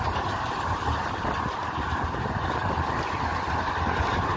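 Steady rush of wind on a bicycle-mounted phone's microphone with road noise while riding, the low end rumbling unevenly.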